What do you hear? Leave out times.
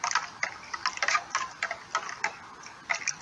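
A run of irregular, sharp light clicks and ticks, some in quick pairs.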